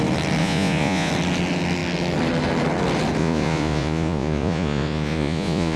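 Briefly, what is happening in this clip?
Several 150 cc Kayak-class racing kart engines running hard on track, their pitch wavering up and down as the karts lift off and accelerate through the corners.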